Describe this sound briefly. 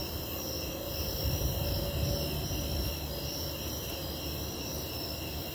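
A chorus of snowy tree crickets chirping steadily in a continuous pulsing trill.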